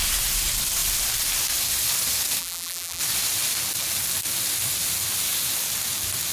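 Meat frying in a hot pan: a steady sizzle with a few sharp pops.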